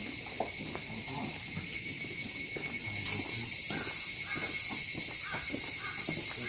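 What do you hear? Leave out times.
A steady, high-pitched chorus of insects that does not let up, with scattered footsteps beneath it.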